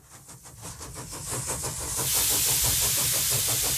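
Steam engine chuffing with hiss, in a rapid even beat, fading in from silence and growing louder over the first two seconds, then running steadily.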